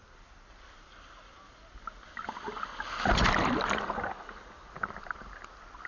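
A sea wave breaking on the shore: the surf noise builds about two seconds in, crashes loudest a little after three seconds with a crackling wash, then falls back to a steady surf hiss.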